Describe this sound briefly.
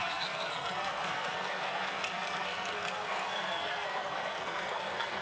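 A basketball dribbled on a hardwood court in a large arena, with scattered thuds of the ball over the continuous hubbub of crowd voices.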